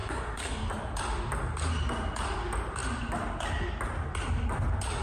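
Table tennis ball in a fast rally, clicking off bat and table in quick, even strikes about three a second and echoing in a large sports hall.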